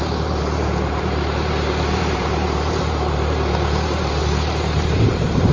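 Fendt 415 Vario tractor engine running at a steady pitch while pulling a mounted four-furrow plough through the soil. Near the end, wind buffets the microphone in gusts.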